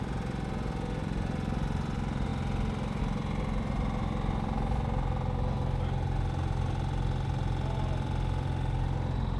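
A vehicle's engine or motor running steadily with a low, even hum.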